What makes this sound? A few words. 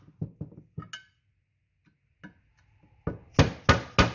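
hammer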